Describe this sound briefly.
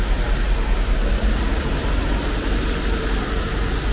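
Road traffic on a wet city street: engines and tyres hissing on the wet road.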